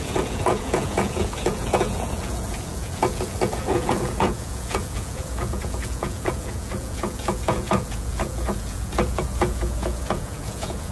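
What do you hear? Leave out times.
Food frying on a hot metal shovel used as a griddle, with metal utensils scraping and tapping against it in a quick, irregular clatter.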